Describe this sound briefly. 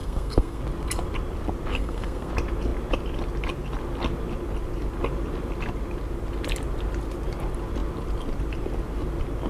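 Close-miked eating sounds: biting and chewing grilled mala-sauced skewered food and fresh cucumber slices.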